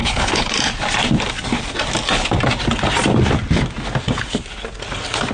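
Stiff cardboard packaging being handled: card inserts rustling, scraping and knocking irregularly as they are lifted out of a box.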